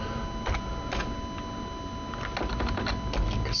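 A computer keyboard being typed on: a handful of separate keystrokes with pauses between them.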